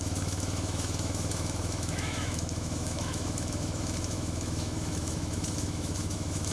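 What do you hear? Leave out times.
Several motorcycle engines running steadily at road speed, with road and wind noise and voices calling out now and then.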